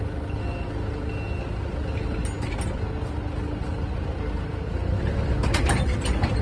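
A vehicle engine running with a reversing alarm beeping, and a few metal clanks about five and a half seconds in as the service crane is set down on the steel truck bed.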